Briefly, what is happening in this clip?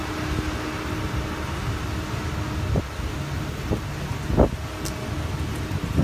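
Land train running along a path, heard from its open rear carriage: a steady rumble.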